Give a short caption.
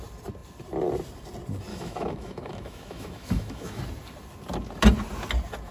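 Rustling and scattered small clicks and knocks of hands working wiring in behind a car's plastic headliner and pillar trim.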